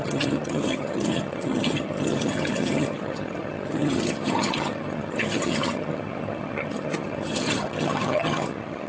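Water being splashed onto the face by hand and dripping off, in uneven splashes with a sharper one near the end, as face-wash lather is rinsed off.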